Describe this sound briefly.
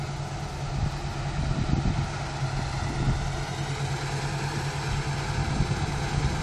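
Claas Lexion 670 combine harvester running while harvesting wheat, a steady engine-and-machinery hum that grows louder as the combine approaches and passes close by.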